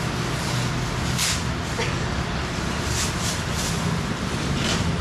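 Steady low rumble of a vehicle engine running nearby, with a few faint brief hisses over it.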